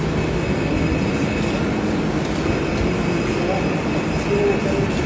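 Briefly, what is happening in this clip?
Steady low background noise with faint, indistinct voices.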